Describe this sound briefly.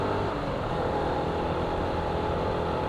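Suzuki Gixxer 150's single-cylinder engine running under way.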